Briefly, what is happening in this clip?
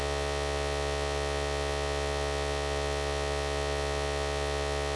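Steady electrical hum in the recording, a constant low drone with many fixed overtones and no change throughout.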